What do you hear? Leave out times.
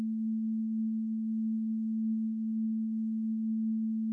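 A steady, pure, low tone held unbroken without any change in pitch or loudness.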